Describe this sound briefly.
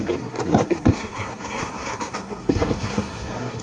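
Cardboard box being cut down at its corners.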